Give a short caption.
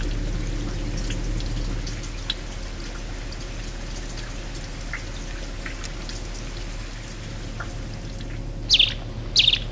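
Floodwater flowing over a road, a steady rushing and pouring of water.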